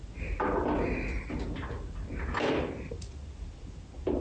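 Control knobs being pushed onto the valve stems of a Blackstone griddle's control panel, with hands handling the metal panel: a few faint clicks and knocks, the loudest about two and a half seconds in.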